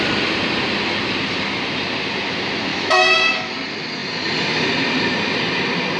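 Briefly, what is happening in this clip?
A MÁV class V43 electric locomotive and its passenger carriages rolling past, a steady rumble and hiss of wheels on rail that swells and eases.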